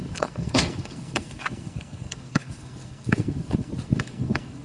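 Basketball bouncing on asphalt and sneakers stepping and scuffing during one-on-one play: a scatter of sharp thuds, with a quicker run of them about three seconds in.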